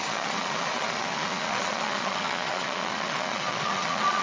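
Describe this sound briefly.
Busy city street noise: traffic and a lorry running at roadworks, with passers-by talking.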